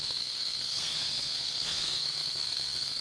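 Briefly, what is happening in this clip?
UDI U818A-1 quadcopter's four small electric motors and propellers whining, recorded very loud by its onboard camera.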